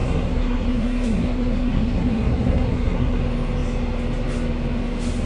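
Steady hum of a room ventilation unit: a rushing hiss with a low, even tone underneath, unchanging throughout, with a few faint light rustles.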